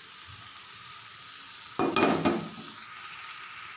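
Cabbage, potatoes and eggplant sizzling in oil in a metal wok, stirred with a metal spatula, with one louder scrape of the spatula against the pan about two seconds in.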